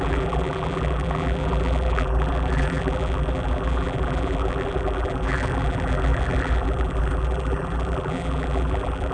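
Diesel engine of a stationary diesel multiple-unit passenger train idling at the platform, a steady low drone that holds its level without change.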